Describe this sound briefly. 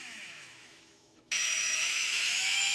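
A Ryobi 4 V lithium cordless screwdriver's motor and gearbox run at high speed with a high-pitched whine. It is overvolted at about 28.5 volts from a bench power supply.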